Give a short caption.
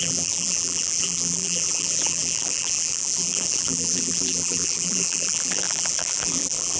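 Steady high-pitched chorus of forest insects, with faint low voices murmuring underneath.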